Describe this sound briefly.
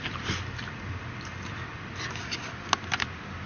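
A Pembroke Welsh corgi and a cat play-fighting.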